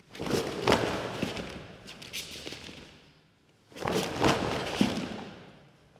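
Two ushiro geri back kicks thrown at full speed, about three and a half seconds apart: each is a rush of gi cloth with a sharp snap near its peak and bare-foot thuds on the wooden floor, fading as the kicker settles.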